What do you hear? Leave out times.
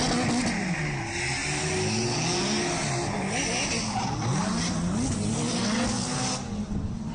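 Drift cars' engines revving hard up and down again and again as the cars slide sideways.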